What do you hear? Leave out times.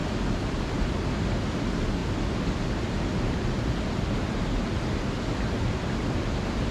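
Small mountain creek rushing steadily over rocks: an even, unbroken hiss of water.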